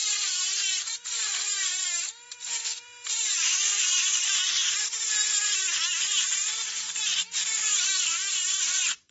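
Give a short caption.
Dremel rotary tool whining at high speed and grinding into a fossil shell rock in repeated gritty bursts, its pitch sagging each time the bit is pressed into the rock.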